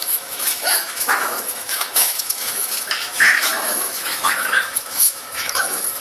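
Two dogs play-fighting on a tiled floor, giving short barks and yips several times over a scatter of sharp clicks and scuffles.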